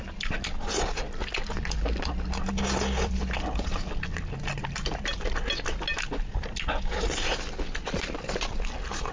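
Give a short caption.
Close-up eating sounds of a cooked sheep's head: wet chewing and smacking, with many quick irregular clicks as the meat is pulled from the bone by gloved hands.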